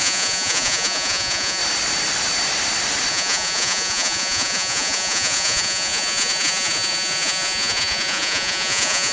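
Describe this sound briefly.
Rolls-Royce Conway turbofan engines of a Handley Page Victor K2 running on a stationary ground run: a very loud, steady jet noise with a high, steady whine over it.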